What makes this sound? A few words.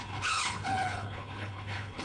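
dog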